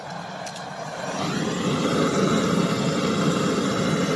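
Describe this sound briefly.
About six sharp clicks.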